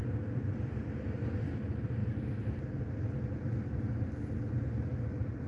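A steady low droning hum, like a running motor or fan, continuous and even throughout.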